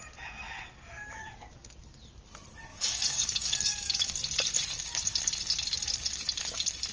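A rooster crows faintly in the first second. About three seconds in, garlic cloves dropped into hot cooking oil in a wok set off a sudden steady sizzle that keeps going.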